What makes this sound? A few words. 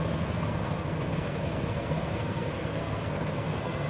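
truck engine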